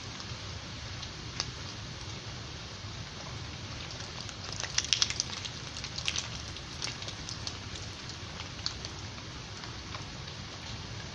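Steady rain hiss, with scattered sharp ticks of close drops that bunch together in the middle and again near the end.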